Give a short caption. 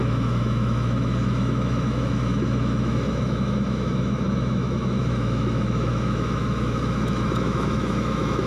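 Sany SY55C mini excavator's diesel engine running steadily while the machine digs.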